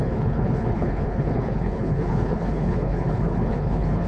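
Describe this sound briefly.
Ford 6.0-liter Power Stroke turbo diesel V8 idling steadily, heard from inside the cab, with the climate-control fan blowing.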